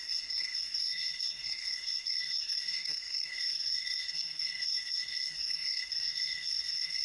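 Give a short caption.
A chorus of crickets chirping steadily in several overlapping rhythms.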